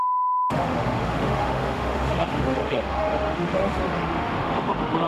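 A steady single-pitch censor bleep blanks out a spoken full name and cuts off about half a second in. Men's voices follow over street traffic noise.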